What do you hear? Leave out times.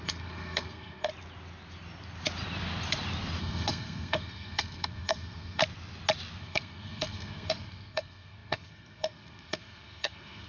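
Wooden pestle pounding red chilies in a clay mortar.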